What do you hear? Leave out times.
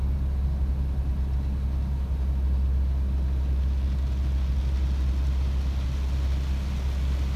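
Automatic car wash heard from inside the car's cabin.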